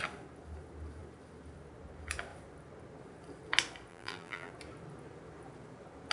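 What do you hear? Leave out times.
Small plastic packet of DIY-candy powder crinkling and being tapped and pinched as the powder is shaken out into a plastic tray.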